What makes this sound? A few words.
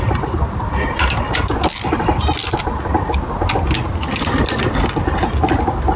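ratchet wrench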